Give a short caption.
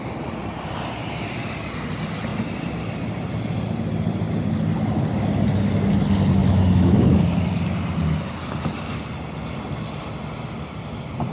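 Diesel shunting locomotive's engine running as it creeps forward at low speed.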